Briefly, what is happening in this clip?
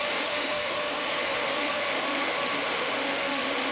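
PRINZ PC120 automatic package cross-cut saw running and sawing through a stacked package of lumber boards: a loud, steady mechanical noise with a couple of steady tones.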